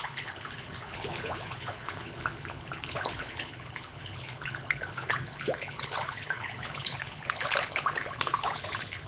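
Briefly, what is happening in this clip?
Shallow water splashing and trickling as a crowd of small fish churns the surface, with many small splashes and a steady low hum underneath.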